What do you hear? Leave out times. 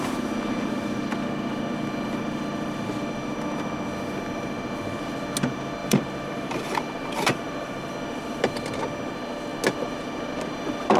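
Small clicks and knocks inside a 1992 Nissan March as its switches, stalks and dashboard parts are handled.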